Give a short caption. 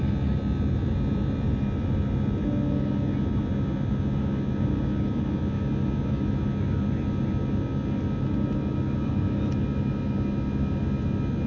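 Airbus A319 cabin noise beside its CFM56 turbofan engine while the airliner climbs out after takeoff: a steady deep rumble of engine and airflow, with several steady high tones over it.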